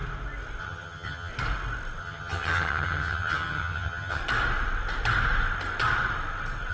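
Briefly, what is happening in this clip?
Squash ball struck by rackets and smacking off the court walls during a rally: a few sharp, irregularly spaced knocks.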